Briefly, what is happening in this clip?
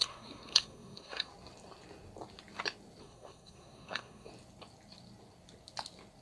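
Close-miked eating sounds of glazed ribs and oxtails taken by hand off the bone: irregular wet chewing and biting clicks and smacks.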